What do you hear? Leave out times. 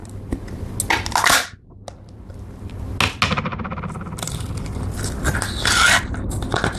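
Clear slime being pressed, squeezed and stretched by hand, giving irregular sticky crackles and pops.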